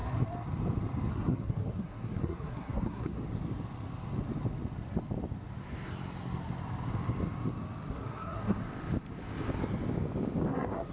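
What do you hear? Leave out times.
Motorcycle riding along a city street, heard from on board: engine running with steady road and wind noise and passing traffic.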